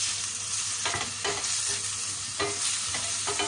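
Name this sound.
frying meat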